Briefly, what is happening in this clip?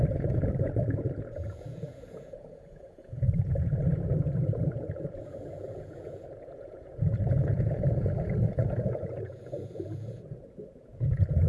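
Scuba diver breathing through a regulator underwater.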